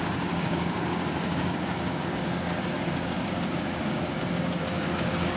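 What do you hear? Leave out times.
Kubota DC-105X crawler combine harvester's diesel engine and machinery running steadily, a constant engine hum with no change in speed.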